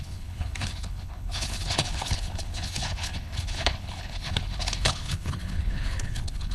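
Paper dollar bills rustling as they are handled and slipped into plastic binder envelopes, with page turns and scattered small clicks and taps. The rustling is busiest in the middle.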